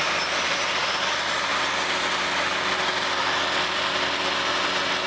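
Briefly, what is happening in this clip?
Trailer-mounted leaf vacuum running steadily: an engine drone under a loud rush of air through its intake hose as leaves are raked into it.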